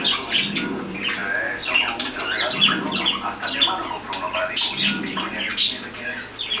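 Two pet budgerigars chattering and warbling, a dense run of short chirps and squawks with a few louder, sharp calls.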